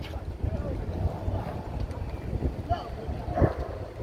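Wind buffeting the microphone in a low rumble, with faint distant voices, and a short thump about three and a half seconds in.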